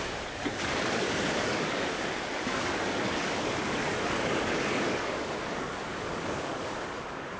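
Ocean surf: waves breaking in a continuous rush. It is loudest at the very start and eases a little toward the end.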